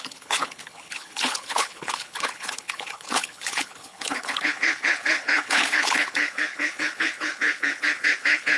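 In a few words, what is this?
animal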